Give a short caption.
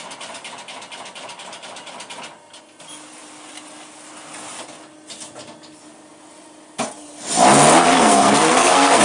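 Concrete paving block machine (Compact 5.1) running its cycle.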